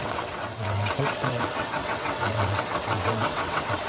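Bosch cordless drill driver spinning the 3D-printed plastic gear train of a yarn winder, with a fast, even clicking from the mechanism over a low motor hum. The sound dips briefly just under a second in, then picks up again.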